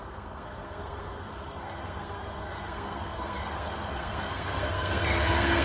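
Freight train led by Norfolk Southern diesel locomotives approaching and passing close by, the engines' low rumble growing steadily louder and swelling sharply about four and a half seconds in as the lead units go by.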